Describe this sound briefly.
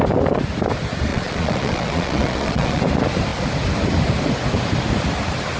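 Gusty wind buffeting a phone's microphone over surf breaking on a beach.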